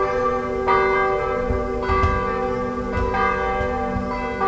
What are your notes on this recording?
Just as we arrived in our place at Antibes, all the bells in the locale started to ring. It was just after four, a Saturday afternoon. I was unpacking my stuff, and Mark's boys were doing the same downstairs. I set up the EDIROL R-09 beside an open window, so as to capture a little snippet of the lovely bells. You can just about hear us talking in the background, my suitcase zip, and the swifts (or perhaps swallows, I'm not sure?) circling in the air after the bells have stopped ringing and the sound has completely died away.